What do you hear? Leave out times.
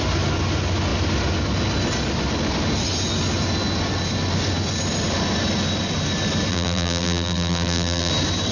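Diesel locomotives of a loaded coal train passing close by.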